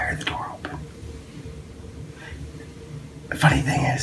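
A man laughing in short, breathy bursts during the first second, then again, louder, near the end.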